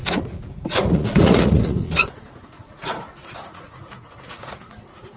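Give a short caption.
A cordless drill driving screws into a metal slide-bolt latch.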